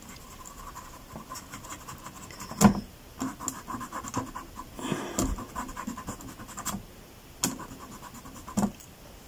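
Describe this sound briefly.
Small paintbrush scumbling acrylic paint onto a painted board: faint dry scratching and scrubbing of the bristles, with scattered light taps and clicks.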